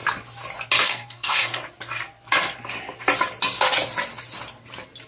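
Seasoned raw fish pieces being tossed and turned in a metal pot with a spoon and hand, giving a run of clanks and scrapes against the metal, several sharp ones about a second apart, with a faint low hum underneath.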